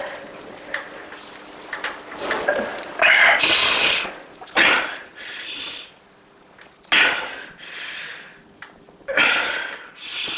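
A person's loud, breathy outbursts that are not speech, coming in pairs every couple of seconds, with quiet gaps between.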